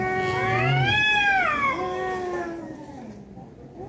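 Tomcat yowling at a rival tomcat in a standoff: one long drawn-out yowl that rises in pitch, then falls and dies away about three seconds in.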